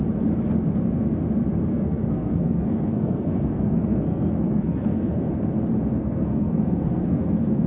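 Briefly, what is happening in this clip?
Steady cabin rumble inside an Airbus A350 taxiing: the engines and the wheels rolling along the taxiway, with no rise in level.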